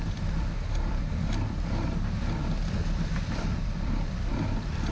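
Sport-fishing boat's engine running steadily, with water rushing and splashing along the hull.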